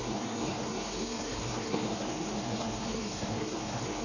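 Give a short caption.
Plastic injection molding machine running.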